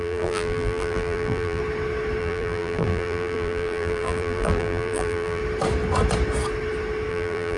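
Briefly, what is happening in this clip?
Thin aluminium cover of a Garmin GNS480 avionics unit being handled off its chassis: a few light metallic clicks and taps.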